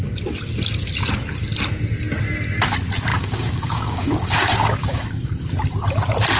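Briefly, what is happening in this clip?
Shallow muddy water splashing and sloshing as someone wades through it and plunges a bamboo polo cone fish trap down into it.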